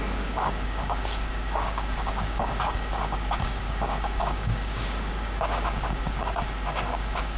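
Pen writing on paper: a faint run of short, irregular scratches as letters are written.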